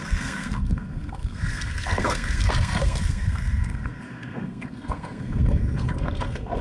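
Wind buffeting the microphone over water lapping at the side of a small fishing boat, with a faint steady high whine that stops a little over halfway through.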